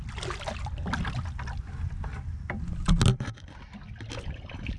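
Shallow creek water sloshing and splashing as a white plastic bucket is plunged and dragged through it to scoop up a crab, with one sharp, loud splash about three seconds in.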